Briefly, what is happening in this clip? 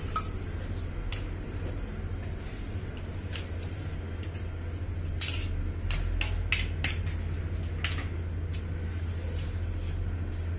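Steel spoon clinking and scraping against a stainless steel plate and bowl as chopped roasted garlic and green chillies are scraped in and stirred through mashed tomato.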